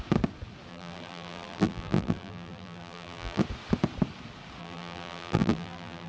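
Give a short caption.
Japanese fireworks starmine barrage.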